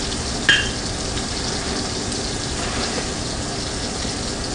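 Steady sizzle of a pork chop searing in a hot pan. About a second in, a single sharp clink as a knife knocks against the crock pot while scraping chopped onion into it.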